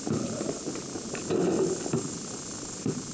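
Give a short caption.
Basketball being dribbled on pavement.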